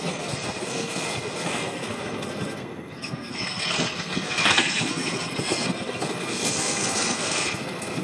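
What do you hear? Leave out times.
Wooden roller coaster train running along its wooden track, heard from on board: a steady rumble and clatter of the wheels over the track, full of small clicks and knocks.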